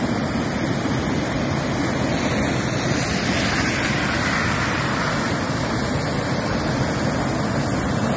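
A swollen river in flood, its muddy water rushing steadily past and over a road bridge. The rushing rises a little about three to five seconds in.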